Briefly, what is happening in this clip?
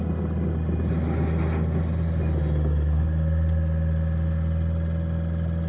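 Bobcat T300 compact track loader's diesel engine running.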